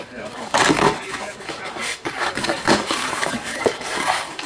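A cardboard shipping box being opened by hand: three sharp snaps of tape and cardboard flaps giving way, at the start, about a second in and near three seconds, then a rustle of cardboard and plastic wrapping.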